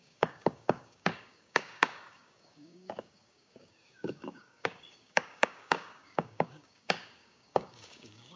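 A machete hacking into a dry, weathered tree stump: a run of sharp wooden chops at an uneven pace, sometimes two in quick succession.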